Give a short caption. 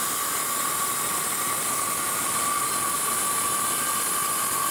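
Circular saw running steadily as it rips through a sheet of plywood, with a faint steady whine over the cutting noise.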